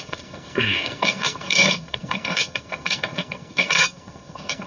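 A cast iron Dutch oven being lifted off a campfire with a stick: a string of sharp metal clinks and clanks, some ringing, with a short scrape about a second in and the loudest clank about four seconds in.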